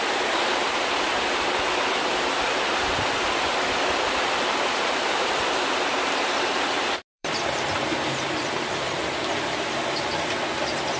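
Heavy rain falling steadily on trees, an even hiss. About seven seconds in it cuts out for a moment, then a slightly quieter steady hiss goes on with a few faint, short, high peeps from chicks.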